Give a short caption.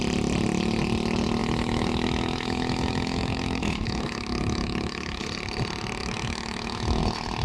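A motorcycle engine running close by.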